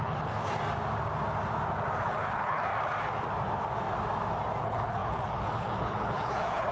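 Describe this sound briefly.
Steady vehicle noise: engines running and traffic on the road.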